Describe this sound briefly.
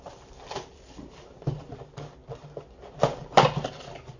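Cardboard trading-card boxes being handled and unwrapped by hand: scattered crinkles, scrapes and light taps.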